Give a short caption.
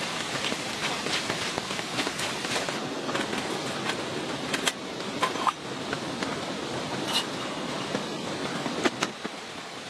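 Steady rain falling, with scattered sharp clicks and taps of a knife cutting food on a wooden chopping board.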